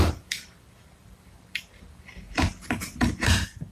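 Clicks and clacks of a hand pop-rivet tool being handled and its nose fitted over a rivet's mandrel, the metal handles knocking. There is a sharp knock at the start, then a cluster of clicks about two and a half to three and a half seconds in.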